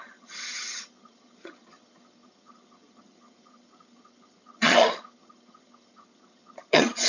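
A person coughing: a soft burst just under half a second in, a loud cough about four and a half seconds in and another near the end, with quiet in between.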